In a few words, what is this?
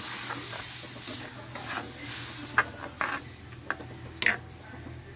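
rooster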